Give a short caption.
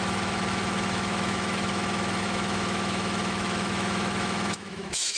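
Three-cylinder electric air compressor running steadily.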